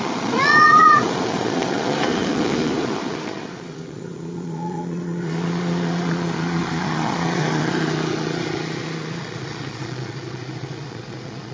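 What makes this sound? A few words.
monkey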